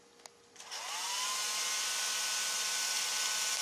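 An electric blower switches on about a second in. Its motor whine rises in pitch and settles into a steady whine over a rush of air, the wind that turns the wind car's propeller.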